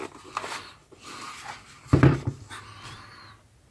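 Handling noise from a plastic soldering station case being turned over on a wooden tabletop: a few light knocks and rubs, the loudest bump about two seconds in.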